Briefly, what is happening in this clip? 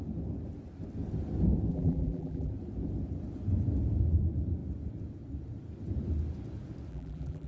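Thunder rolling and rumbling for a long stretch, swelling and dying back several times, with rain falling.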